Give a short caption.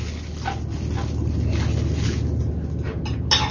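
Chopsticks and a metal spoon scraping and clicking against a pan while turning sticky sauced pork trotters, over a low steady hum.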